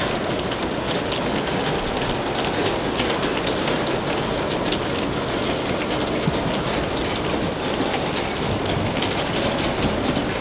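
Steady rain-like hiss with many faint, scattered pattering ticks.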